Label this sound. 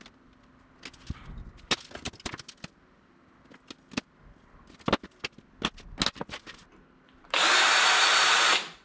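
drill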